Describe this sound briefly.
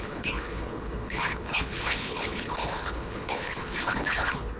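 A fork stirring a moist vegetable and breadcrumb mixture in a stainless steel bowl, its tines scraping and clinking against the metal.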